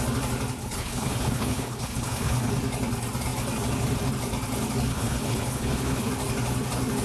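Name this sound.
car engine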